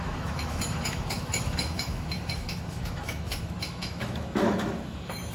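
A plastic transfer sheet carrying a vinyl sticker crackles and rustles in short clicks as it is handled and laid against a panel, with one louder rustle about four and a half seconds in. A steady low hum runs underneath.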